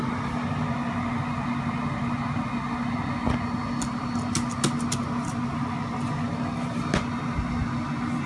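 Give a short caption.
Steady room hum with a few sharp clicks and taps from handling a late-2013 MacBook Pro, pressing its keys and closing its lid.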